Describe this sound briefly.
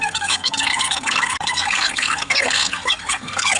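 A young teenager laughing nonstop, high-pitched and without a break.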